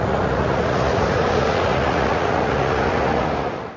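A loud, steady rushing noise that fades out near the end.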